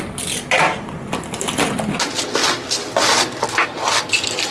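Box cutter scraping along the packing tape of a cardboard box, then rustling of cardboard flaps and bubble-wrap packaging, with light clicks and knocks as the contents are lifted out.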